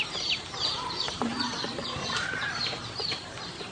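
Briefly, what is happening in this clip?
A brood of yellow ducklings peeping constantly while feeding.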